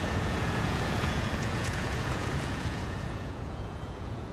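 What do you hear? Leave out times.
Road noise of a car driving past on a city street: a steady rush that slowly fades away.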